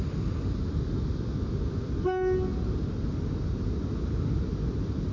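PKP EP09 electric locomotive sounding one short horn blast a little over two seconds in, over the steady low rumble of the train rolling slowly along the platform.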